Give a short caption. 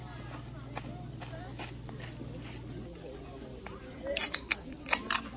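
Meat sizzling on a barbecue grill.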